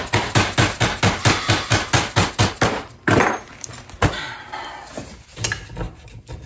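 A rapid series of sharp metal knocks, about a dozen at roughly five a second, as a stuck gear-fork part is forced on the cast-iron apron of a 1935 South Bend lathe. Two heavier single knocks and a few softer clunks follow.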